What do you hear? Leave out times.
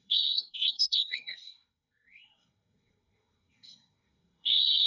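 Oriental magpie-robin (white-bellied 'kacer poci' form) singing.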